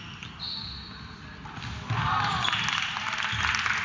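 Indoor basketball game sounds: short high squeaks, typical of sneakers on the court floor, in the first half-second, then about two seconds in a louder spell of mixed voices and court noise.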